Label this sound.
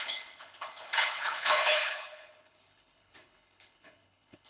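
pots and pans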